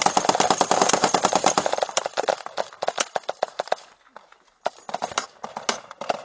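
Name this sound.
machine gun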